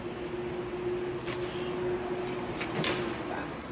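A kitchen knife cutting down through a stack of thin bologna slices on crinkly paper, with a few short crisp cuts and rustles and one sharper tap about three seconds in. A steady hum runs underneath.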